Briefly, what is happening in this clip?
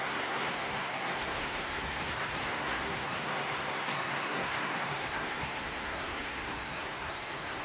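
Heavy rain pouring down steadily, a dense unbroken hiss of water hitting the ground and the corrugated roof overhead.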